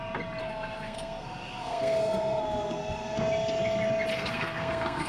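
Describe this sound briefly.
Heavy dump truck under way.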